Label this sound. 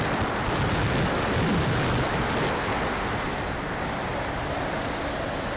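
wind noise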